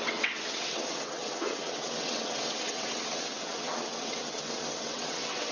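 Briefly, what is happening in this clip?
Handheld shower head spraying water onto a tiled shower floor, a steady hiss and splash.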